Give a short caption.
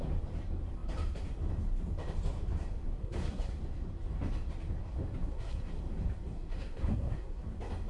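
Interior running sound of a JR 115-series electric train car (KuHa 115-552) at speed: a steady low rumble from the bogies, with the clattering rattle typical of the KuHa 115-550 subseries trucks.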